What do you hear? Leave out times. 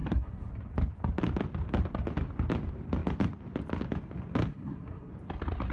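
A fireworks display, with many shells bursting in quick succession as a dense string of sharp bangs and pops.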